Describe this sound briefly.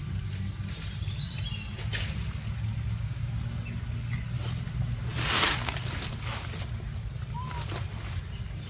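Insects trilling in a high chorus that pulses on and off in short phrases, over a steady low rumble.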